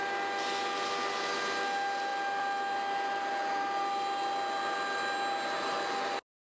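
ATC CNC wood router's spindle running at speed while carving a wooden door panel: a steady high whine over a continuous rushing noise. It cuts off abruptly near the end.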